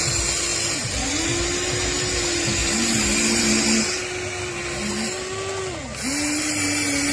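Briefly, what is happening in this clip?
Small electric motors of an RC excavator whining as the boom, arm and bucket move, the pitch dipping and gliding back up each time a movement starts or stops.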